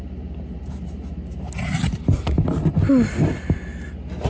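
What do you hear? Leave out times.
Phone handled and repositioned inside a cardboard box: rustling and scraping against the cardboard.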